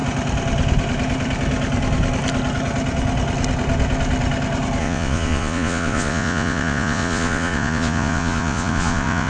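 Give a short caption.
A small engine running steadily, with a fast, even beat.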